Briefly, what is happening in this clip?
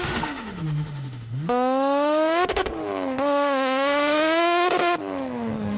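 Turbocharged car engines revving and accelerating hard, in several short cuts one after another.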